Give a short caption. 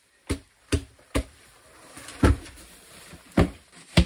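A run of knocks, clunks and rustling as a climber moves about with his gear in a small mountain bivouac hut.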